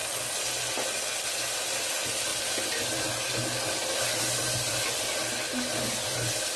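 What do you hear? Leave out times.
Chopped tomatoes and onions sizzling in hot oil in an aluminium pressure cooker, stirred with a wooden spatula that knocks against the pot now and then. Steady sizzle with a few sharp clicks of the spatula.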